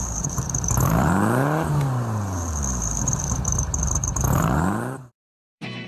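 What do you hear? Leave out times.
Car engine revving repeatedly, its pitch climbing and falling several times, with a high whine running alongside.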